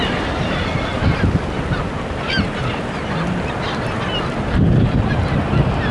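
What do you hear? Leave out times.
A large flock of gulls calling, many short overlapping cries at once, over a steady rush of wind and surf.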